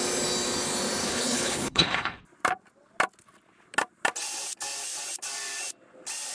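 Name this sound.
panel saw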